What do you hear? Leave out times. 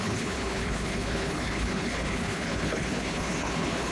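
Steady low rumble and hum with a few faint short clicks, the background of a kitchen while a pot of stew simmers on a gas burner.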